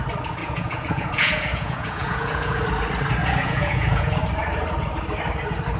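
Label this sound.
crowd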